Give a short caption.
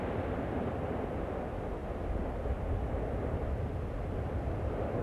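Steady, deep rumbling roar of an erupting volcano, an even, unpitched noise that stays much the same throughout.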